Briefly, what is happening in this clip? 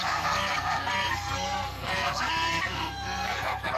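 A flock of African geese honking, many short calls overlapping in quick succession.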